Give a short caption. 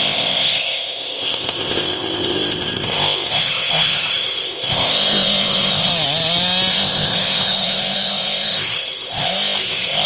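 Husqvarna 390 XP two-stroke chainsaw cutting through a felled teak log.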